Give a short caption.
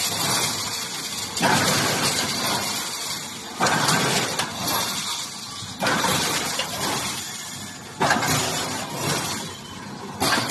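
Brick force wire mesh welding machine running in its production cycle.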